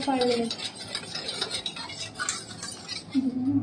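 A steel spoon stirring and scraping around a small stainless-steel bowl in a quick run of light clinks, mixing sugar water with pineapple essence.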